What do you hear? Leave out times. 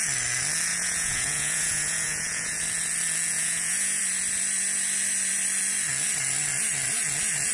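LRP ZR.30 nitro engine in an HPI Savage RC monster truck being started: a few clicks and knocks.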